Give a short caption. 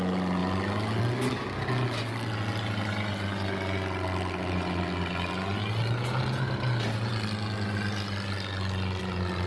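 Diesel tractor engine running at full throttle under heavy load, straining against another tractor chained to it. Its pitch swells up and drops back several times.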